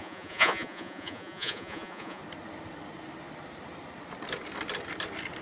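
Utility knife blade slicing the excess screen mesh off along the frame's edge: a few separate ticks, then a fast run of small ticks near the end as the blade cuts through the mesh strands.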